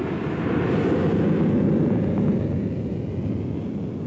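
Messerschmitt Me 262's Junkers Jumo 004 turbojet running up with a loud rushing roar that swells about a second in and eases a little toward the end.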